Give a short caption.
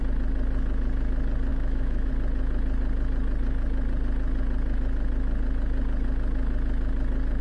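A heavy engine idling steadily and loudly: a deep, constant rumble with a slight regular pulse.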